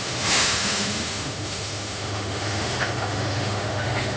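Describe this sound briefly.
Water being poured into a hot kadhai, hissing and sizzling as it hits the hot metal.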